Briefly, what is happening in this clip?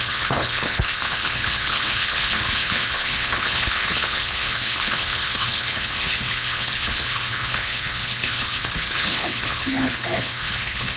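Thinly sliced beef sizzling steadily in hot oil in a stainless steel skillet as it is stirred with a spatula, with a few light knocks of the spatula against the pan.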